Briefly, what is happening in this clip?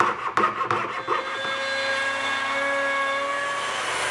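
Woodworking power tools running and cutting wood in short edited clips (a table saw, a router and a track-guided circular saw), their motor whines changing pitch at each cut.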